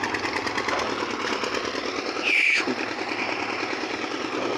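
Old steel truss bridge and its plank deck rattling rapidly and steadily under passing traffic, with one short, loud noise about two and a half seconds in.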